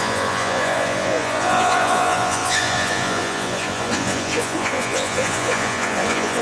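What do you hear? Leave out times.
Table tennis balls repeatedly clicking off bats and the table in a hall, with voices chattering in the background. A couple of brief high squeaks stand out.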